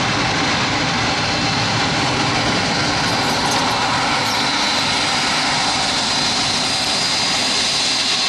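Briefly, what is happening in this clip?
Turkish Airlines Boeing 777-300ER's twin GE90 turbofans at takeoff thrust during the takeoff roll: a steady, loud jet roar with a high fan whine.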